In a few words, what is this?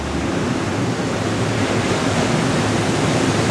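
ocean surf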